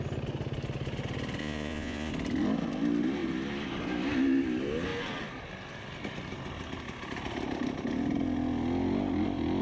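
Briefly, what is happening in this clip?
Husqvarna TE300i two-stroke single-cylinder dirt bike engine being ridden off-road. Its pitch rises and falls again and again as the throttle is opened and closed.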